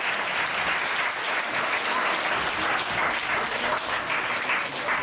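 Large audience applauding, many hands clapping in a dense, steady patter that thins out near the end.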